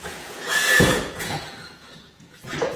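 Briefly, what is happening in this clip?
Snowmobile rear suspension skid being worked out of its rubber track and pulled free: the skid rails scrape and knock against the track's inside cogs in several rough bursts.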